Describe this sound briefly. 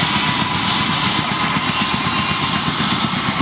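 Boeing CH-47 Chinook helicopter running on the ground, twin turboshaft engines whining and tandem rotors turning.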